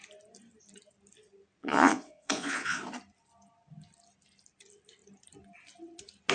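Water splashing into a pan of cooking drumstick (moringa) leaves as the wet mixture is stirred, in short bursts about two seconds in and again near the end.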